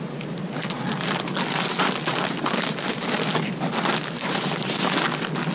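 Clear plastic bag crinkling and rustling in rapid, irregular crackles as it is shaken by hand to coat fish pieces in breading.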